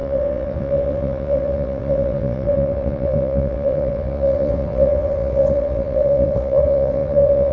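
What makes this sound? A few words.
crossing bell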